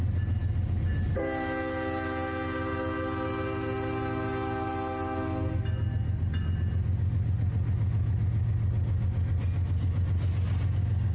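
Norfolk Southern freight train's diesel locomotives sounding the horn in one long chord blast of about four seconds, starting about a second in. Under it the locomotives' diesel engines run loudly as the train passes close by.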